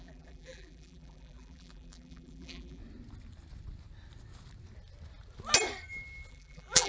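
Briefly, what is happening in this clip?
Steel swords clashing.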